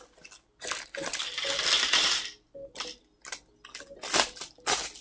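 Clear plastic LEGO parts bag being crinkled and torn open: a long stretch of crackling plastic, then a string of short crinkles as it is handled.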